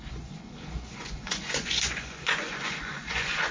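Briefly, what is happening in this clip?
Blue disposable gloves being pulled onto the hands: irregular rubbery rustling and crinkling with a few sharp snaps.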